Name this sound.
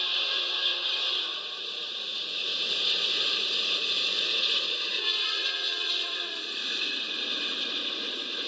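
train horn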